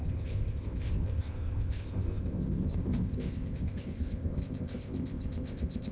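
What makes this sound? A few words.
nail buffer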